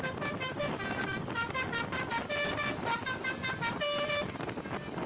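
A bus telolet horn plays a quick tune of short, changing notes over the rumble of the road and engine. The tune stops about four seconds in.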